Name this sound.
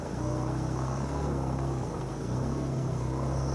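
motorcycle engine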